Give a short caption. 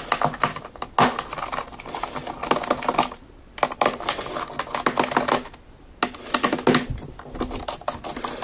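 Small screwdriver backing the screws out of an Acer Extensa EX2519 laptop's plastic bottom cover: a run of quick clicks and scrapes as the screws turn and are lifted out.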